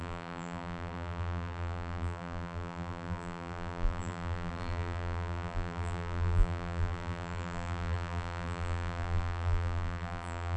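Wind blowing through trees, a steady rushing with a low rumble that swells and eases, along with faint short high chirps here and there.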